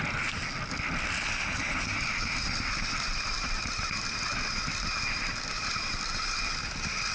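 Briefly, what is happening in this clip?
Wind buffeting the microphone and choppy sea washing against a plastic fishing kayak.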